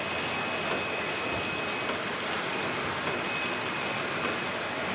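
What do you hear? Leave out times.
Bottled-water filling and capping line running.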